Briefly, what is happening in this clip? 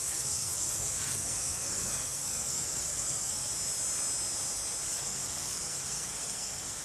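Steady high-pitched chorus of chirring insects, with a few faint scrapes of a knife blade shaving curls from a wooden feather stick.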